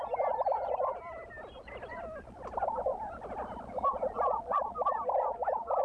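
A chorus of displaying male lesser prairie chickens on their lek: many short cackling and gobbling calls overlapping in a dense, continuous chatter, easing off briefly about one and a half seconds in.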